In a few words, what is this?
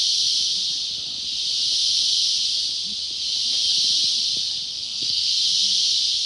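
cicada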